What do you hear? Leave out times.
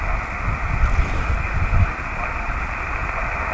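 Band-noise hiss from a Yaesu FT-817ND transceiver's speaker, held within the receiver's narrow audio passband, with wind rumble on the microphone.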